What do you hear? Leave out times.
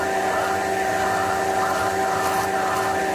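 High-powered countertop blender puréeing a thick avocado sauce.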